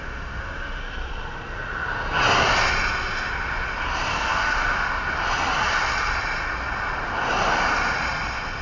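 Cars passing at highway speed on an interstate, their tyre and road noise swelling and fading about four times, the first pass the loudest, over a steady low rumble.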